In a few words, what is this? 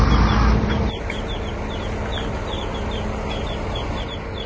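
bird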